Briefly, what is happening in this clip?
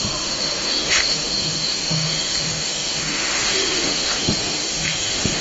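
Crickets trilling steadily at a high pitch, with a few faint clicks.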